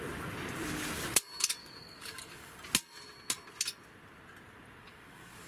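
Stainless-steel door of a G-Stove Heat View wood stove being shut and latched: a string of sharp metal clanks and clicks, two of them ringing briefly, after a rushing hiss that stops at the first clank.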